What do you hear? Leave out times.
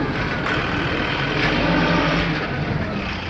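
Diesel engine of a backhoe loader running and revving, its pitch rising and falling, at a demolition site.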